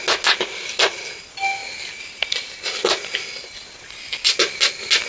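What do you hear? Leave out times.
Small fire of dry straw and sticks crackling.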